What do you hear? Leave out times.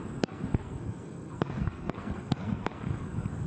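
Aerial fireworks shells bursting one after another.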